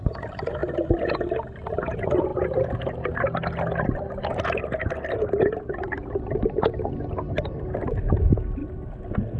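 Underwater bubbling and gurgling of water around a diver's camera, with many small clicks and pops.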